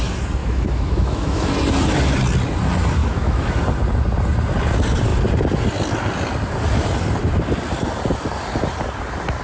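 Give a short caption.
A car driving on the road: steady low engine and tyre rumble, the noise swelling and easing at times as it moves through traffic.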